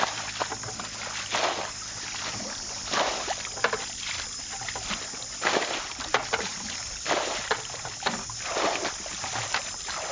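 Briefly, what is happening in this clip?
Repeated splashing and sloshing of muddy water as it is scooped up and thrown out of a shallow paddy puddle with a plastic drum.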